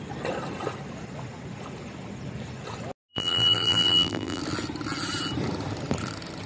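Low outdoor background, then after a cut a spinning fishing reel's drag ratcheting with a steady high squeal as line is pulled off the spool.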